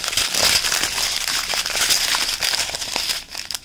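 Small resealable plastic bags of diamond-painting drills crinkling continuously as they are handled and leafed through, dying away near the end.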